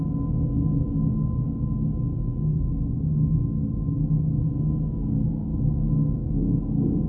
Antalieptė, Lithuania, churchs rain pipe
Another sound excursion with geophone. This time - the rain pipe of Antaliepte's church.